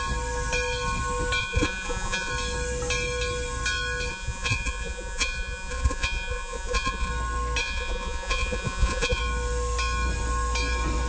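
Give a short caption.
Steam locomotive working slowly.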